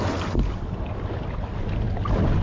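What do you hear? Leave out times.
Small waves washing on the shore and wind on the microphone, as a fishing kayak is dragged over sand into the shallows. A few knocks from the kayak being handled.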